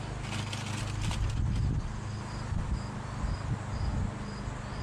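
Insects chirping in an even rhythm, about two chirps a second, over a low steady hum. A few light clicks and rustles come around the first second, and soft knocks follow later.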